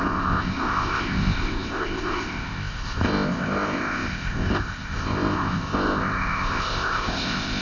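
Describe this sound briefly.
Motocross dirt bike engine revving up and down again and again at racing pace, heard from the rider's helmet.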